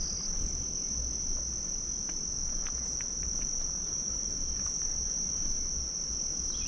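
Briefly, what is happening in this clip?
Steady high-pitched chorus of crickets or similar insects trilling.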